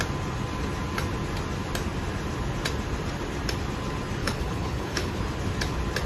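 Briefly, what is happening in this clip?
Hand hammer tapping a metal mandrel to drive apart the parts of a MAN B&W slide-type fuel valve held in a vise.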